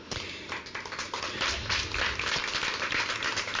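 Audience clapping, scattered at first and growing denser after about a second and a half.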